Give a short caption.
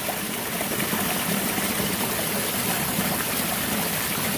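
Stream water rushing and splashing as it cascades over boulders in a small falls, a steady, even sound.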